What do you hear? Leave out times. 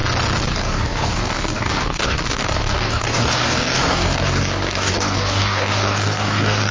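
BMW R1200GS boxer-twin engine running steadily at road speed, with heavy wind rush over the microphone.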